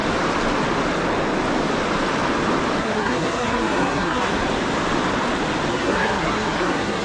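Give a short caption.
Fast-flowing river rushing steadily past, an even wash of water noise.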